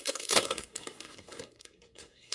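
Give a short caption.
Foil wrapper of a Magic.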